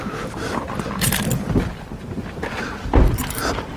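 Pickup truck's rear cab door slammed shut with one loud thud a little after three seconds in, preceded by soft rustling and faint jingling.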